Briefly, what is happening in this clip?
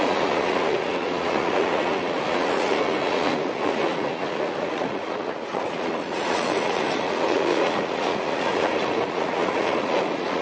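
Freight train of CSX coal hopper cars rolling past close by: a steady rumble and clatter of steel wheels on the rails.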